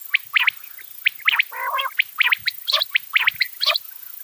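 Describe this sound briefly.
Quail calling repeatedly.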